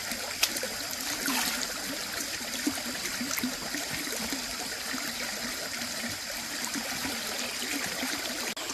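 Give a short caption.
Water flowing steadily, a rushing stream-like sound.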